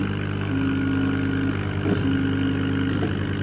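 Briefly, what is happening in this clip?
A desktop 40 W CO2 laser cutter running as it cuts plywood.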